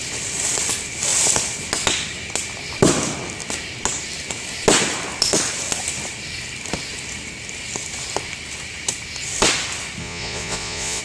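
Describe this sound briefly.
Bamboo canes bursting in a campfire.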